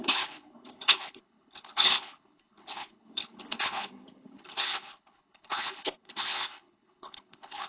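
A cordless power driver spinning out the 13 mm bolts that hold the windage tray on an LS engine, in short runs about one a second with brief pauses between.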